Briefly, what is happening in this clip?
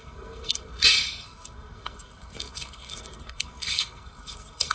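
A Victorinox Hunter XS Swiss Army knife being handled.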